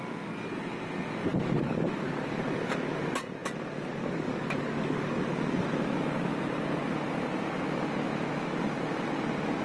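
Rheem Classic 3-ton heat pump outdoor unit starting up: a few clicks and knocks about one and a half to four and a half seconds in, then its condenser fan and compressor settle into a steady rush of air.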